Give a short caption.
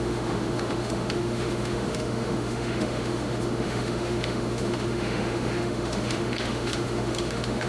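A wire whisk beating egg batter in a glass bowl: soft wet squishing with scattered light ticks of the wires against the glass, over a steady low hum.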